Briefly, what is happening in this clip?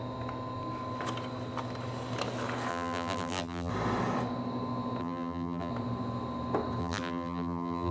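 Clear plastic vacuum-bag film crinkling and clicking as it is handled around a ski in its layup, over a steady hum.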